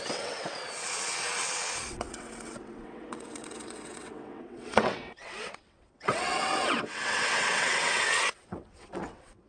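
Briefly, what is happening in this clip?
Workshop power tools in a series of short bursts.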